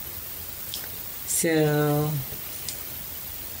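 A few faint, sharp clicks as picture frames are handled and shifted against each other, over quiet room tone.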